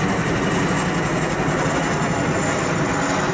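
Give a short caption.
Boeing Chinook HC.4 tandem-rotor helicopter in flight overhead: the beating of its two rotors and the whine of its twin turboshaft engines, loud and steady.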